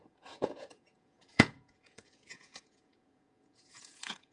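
A trading card in a clear plastic sleeve and rigid top loader being handled: short plastic rustles and scrapes, with one sharp click about one and a half seconds in.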